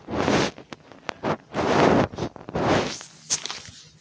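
Rustling and handling noise as a phone is moved about against bedding: three swishes of about half a second each, with a few sharp clicks between them.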